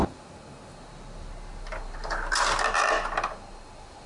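Soft handling sounds: a few brief scrapes and rustles as a pair of eyeglasses is fitted onto the face of a 3D-printed plastic statue, with a single click just after the start.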